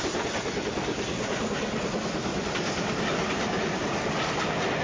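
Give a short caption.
Steam-hauled passenger train approaching and running past at speed.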